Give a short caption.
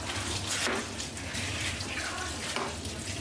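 Tap water running into a stainless-steel sink, splashing over a peeled bamboo shoot as it is rinsed.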